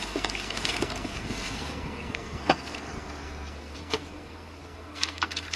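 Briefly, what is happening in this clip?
Plastic bag and bubble wrap rustling and crinkling as they are handled, pulled off a boxed part.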